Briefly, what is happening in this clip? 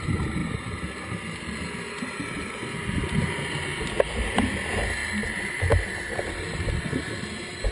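A scuba diver's exhaled bubbles from the regulator, heard underwater.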